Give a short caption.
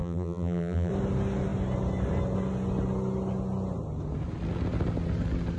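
Jetboat engine running steadily at speed, with rushing water and wind noise.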